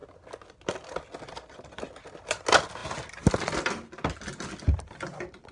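A cardboard Funko Pop box being opened and the vinyl figure pulled out of its plastic tray: rustling and crinkling of cardboard and plastic, with many small clicks and a couple of low thuds. The rustling is loudest about three seconds in.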